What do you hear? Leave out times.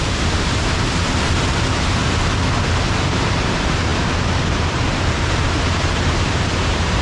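Steady wash of ocean surf breaking along the shore below, an even noise with a constant low rumble beneath it.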